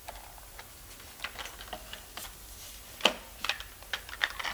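Hard plastic toy train parts clicking and knocking together as they are handled and turned over: scattered light taps, with the sharpest knock about three seconds in and a quick run of clicks near the end, over a low steady hum.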